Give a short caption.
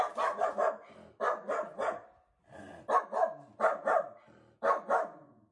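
Small white dog barking repeatedly in quick bursts at a window, alerting at a person walking past outside.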